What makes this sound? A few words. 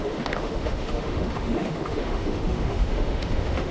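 water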